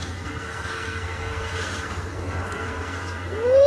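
Steady low outdoor rumble, then near the end a person's rising "woo" cheer as the skier goes off the jump.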